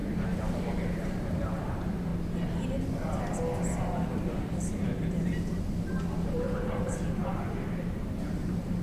MSP Airport Terminal 2 - Terminal 2 Gate H12
The sounds of Gate H12 in Terminal 2 at the Minneapolis St Paul International Airport